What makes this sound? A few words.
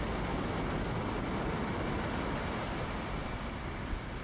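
ocean surf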